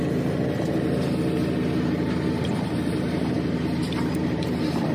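An engine running steadily at an even speed, with a rapid, regular pulse and no change in pitch.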